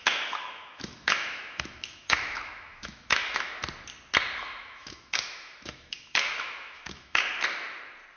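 Group hand claps in a steady rhythm, a strong clap about once a second with lighter claps between, each ringing on in a reverberant room. The clapping stops near the end.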